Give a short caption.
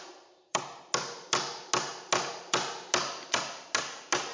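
Hammer blows on a wood chisel and on the board, knocking out the waste wood between saw kerfs to cut a notch in a pressure-treated board.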